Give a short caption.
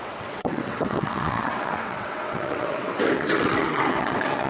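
Train running on rails, with irregular knocks and clatter and two louder rattling stretches.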